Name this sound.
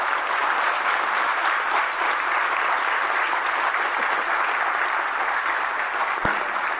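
applause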